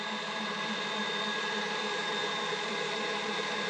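Electric kitchen robot running steadily, its motor giving a constant hum with a few steady tones over an even whirr.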